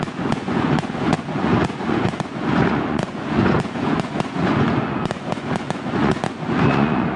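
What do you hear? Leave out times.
Fireworks display: aerial shells bursting in quick succession, dozens of sharp bangs each trailing off in a reverberant rumble, with no let-up.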